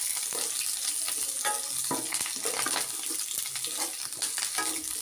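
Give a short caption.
Chopped shallots, garlic, curry leaves and bay leaves sizzling in hot oil in a stainless steel kadai, stirred with a steel spoon that scrapes and clicks against the pan. A steady hiss with frequent short clinks of the spoon.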